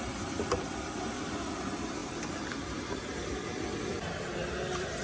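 Steady low rumbling noise, with a faint knock about a second in.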